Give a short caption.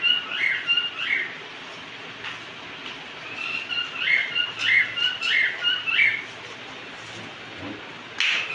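Caged pet birds chirping in three bouts of quick, short, high calls, with brief pauses between the bouts.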